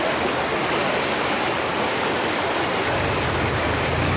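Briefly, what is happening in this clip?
Brahmaputra floodwater rushing over a road, a steady churning rush of fast-moving water.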